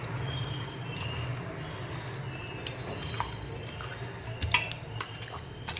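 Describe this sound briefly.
Raw fish steaks being rubbed with a wet masala marinade in a steel plate by hand.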